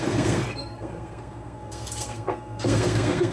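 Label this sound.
handling noise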